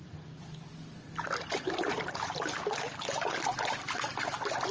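Water splashing and sloshing in a bucket as a hand swishes and scrubs a muddy plastic toy duck in it, starting about a second in.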